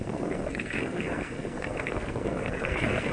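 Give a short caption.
Wind buffeting the microphone over choppy water slapping and lapping against a kayak hull: a steady rushing with irregular small splashes.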